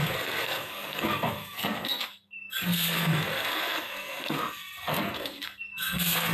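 Small automatic vertical sachet-packaging machine running through its cycles: a short motor hum with mechanical clacking of the film feed and sealing jaws at the start of each cycle, about every three seconds.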